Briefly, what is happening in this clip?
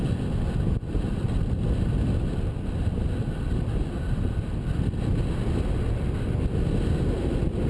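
Wind buffeting the microphone of a camera riding along on a moving bicycle: a steady, loud low rumble, with tyre and road noise mixed in.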